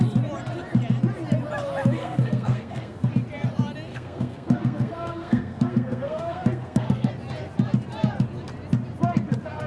Sounds from the protest "March for our Lives" in New York City.
Zoom H6
New York, NY, USA, 24 March 2018